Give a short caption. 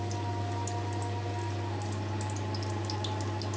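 Chana dal seekh kababs deep-frying in hot oil in a kadai: a steady sizzle with scattered pops and crackles.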